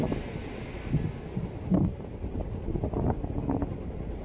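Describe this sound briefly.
Small rustles and knocks from cloth and thread being handled during hand-sewing of a trouser seam, over a steady low rumble.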